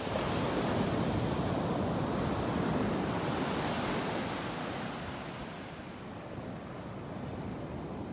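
Surf breaking and washing up the beach: a steady rush of waves that eases a little about halfway through.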